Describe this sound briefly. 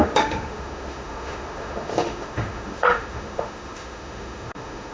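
China plate and porcelain teapot clinking as pieces of fruit are tipped into the pot and the plate is set down.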